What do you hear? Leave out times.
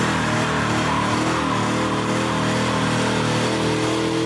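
Fox-body Ford Mustang doing a long burnout: the engine is held at high revs while the rear tire spins and smokes against the road.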